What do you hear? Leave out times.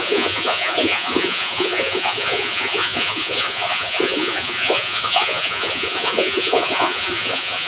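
Steady heavy rain, with a dense scatter of close drops splashing over an even hiss.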